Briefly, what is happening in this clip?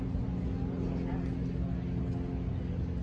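Steady low engine hum with indistinct voices over it.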